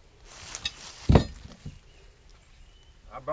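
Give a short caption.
Hammer blows on a metal bar worked into wooden trim.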